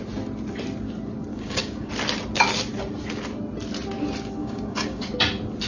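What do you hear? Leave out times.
Scattered soft rustles and light taps as pieces of soft bread are dropped by hand into a slow cooker with a plastic liner crinkling, over a faint steady hum.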